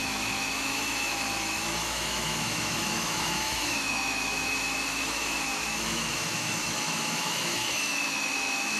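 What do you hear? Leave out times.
G-Tech AirRam 2 cordless upright vacuum cleaner running on a thick-pile carpet.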